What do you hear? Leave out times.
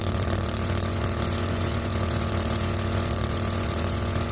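Small gasoline boat motor, the '224' driving a 7-inch two-blade prop, running steadily at cruising speed under way on a flat-bottom jon boat.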